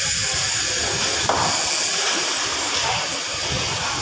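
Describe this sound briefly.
Concrete pump running steadily: a constant hissing machine drone with an uneven low rumble underneath.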